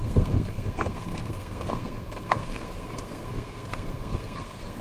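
Low rumble of a car driving, heard from inside the car, with wind buffeting the microphone. A few light clicks come through about a second in, twice around the two-to-three-second mark, and once near four seconds.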